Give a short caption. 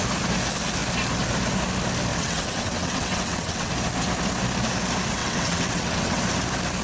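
John Deere 4400 combine running under load while cutting soybeans. Its engine and threshing machinery make a steady mechanical drone with a low hum.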